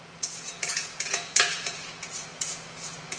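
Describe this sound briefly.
Plastic spatula scraping and tapping inside a stainless steel mixing bowl as muffin batter is scraped out.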